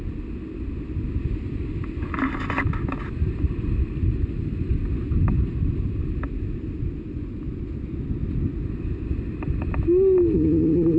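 Wind from a paraglider's airspeed buffeting the camera microphone, a steady low rumble. A brief rustle comes about two and a half seconds in, and a voice sounds near the end.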